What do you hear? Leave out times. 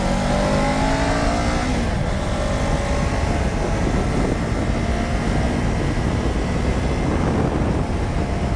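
A Kawasaki Ninja 500's parallel-twin engine runs at road speed under a steady rush of wind on the microphone.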